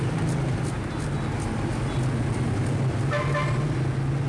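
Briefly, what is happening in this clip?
Street traffic of passing motorbikes, a steady low drone.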